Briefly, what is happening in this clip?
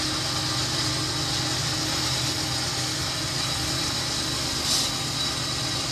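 BNSF diesel freight locomotives run alongside in a steady low rumble, heard from inside a car pacing them.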